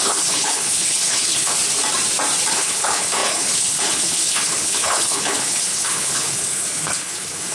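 Chopped vegetables sizzling in hot oil in a metal kadai while a spatula stirs and scrapes them across the pan, about two scrapes a second over a steady hiss.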